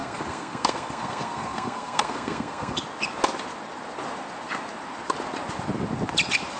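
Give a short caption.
Tennis balls being struck by a racket and bouncing on a hard court during a groundstroke rally.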